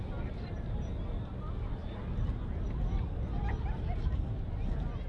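Indistinct crowd chatter, with voices in the background, over a steady low rumble.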